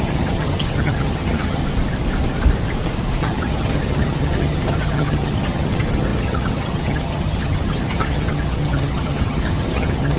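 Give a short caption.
Steady rain falling, made of many close individual drop hits that sound as fine, sharp ticks over an even hiss. A few louder single drop hits stand out.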